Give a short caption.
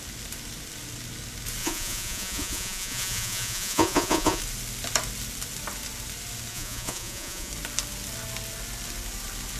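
Sliced peppers and onions sautéing in oil in a pan.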